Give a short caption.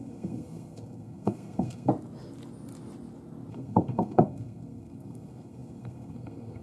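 A stuffed veal cutlet being turned and pressed by hand in a glass dish of beaten egg: scattered wet slaps and squelches.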